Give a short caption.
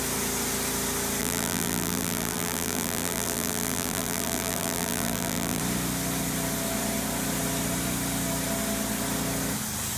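Norwood portable bandsaw mill's gas engine running under load as the band blade saws through a black walnut log, a steady mechanical drone.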